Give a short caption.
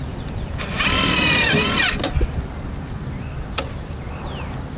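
Cordless drill driving a screw into a stove vent's base flashing on a tile roof.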